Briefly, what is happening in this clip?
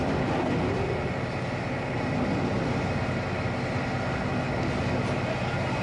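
Iron ore unloader crane's machinery running: a loud, steady mechanical noise with a few steady whining tones on top.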